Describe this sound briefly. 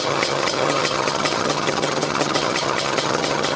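Honda CR250's single-cylinder two-stroke engine being revved hard, a dense crackling buzz.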